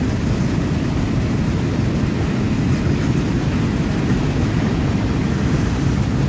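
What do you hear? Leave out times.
Freight train of tank cars and boxcars rolling past, a steady low rumble of wheels on rail.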